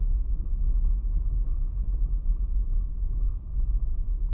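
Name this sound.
car horn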